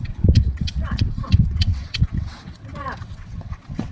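Irregular thuds and sharp clicks from a horse moving on the dirt of a pen, the loudest thud about half a second in. A single honking call sounds about three seconds in.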